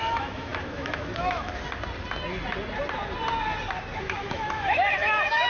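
Cricket players calling and shouting to each other on the field, loudest about four and a half seconds in, over scattered sharp clicks and taps.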